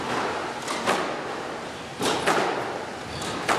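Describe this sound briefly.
Squash ball being struck by racquets and hitting the court walls during a rally.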